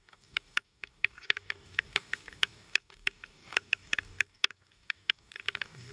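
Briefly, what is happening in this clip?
Underwater sound picked up by a GoPro in its waterproof housing on a fishing line.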